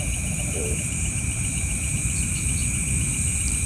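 Night insects, crickets among them, calling steadily: a constant high-pitched trill with a second, lower chirp pulsing fast and evenly, over a low rumble.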